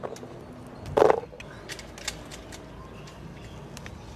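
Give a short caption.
Rustling leaves and small snaps and clicks as jujube fruit are plucked by hand from a bush.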